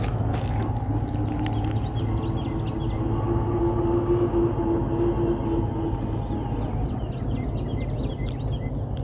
Sound effects > Vehicles
VEHMech-Samsung Galaxy Smartphone, CU Automatic Trunk, Open Nicholas Judy TDC
An automatic trunk opening. Birdsong in background.
car, Phone-recording, trunk, automatic, open